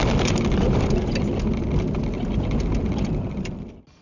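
A vehicle driving across a wooden-plank bridge deck: tyres rumbling over the boards, with many sharp knocks and clatters from the planks. The sound stops abruptly just before the end.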